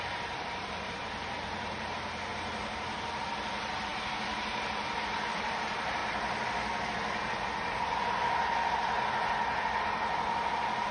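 Model trains running on a layout: a steady rush of wheels on track with a motor hum. It grows louder from about seven seconds in as a model CSX diesel locomotive passes close by.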